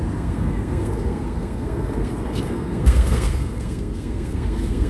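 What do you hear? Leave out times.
Cabin noise of a Boeing 737 landing.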